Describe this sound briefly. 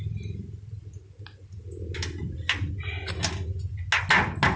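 Hammer blows driving a nail through the flange of a metal roof vent into an asphalt-shingle roof.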